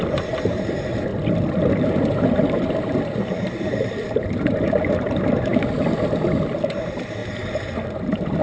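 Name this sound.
scuba tank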